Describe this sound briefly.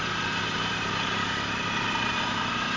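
Off-road vehicle engine running steadily under way while driving through shallow creek water, with water splashing.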